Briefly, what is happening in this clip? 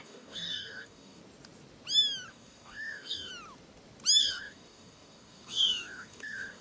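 Young kittens meowing over and over.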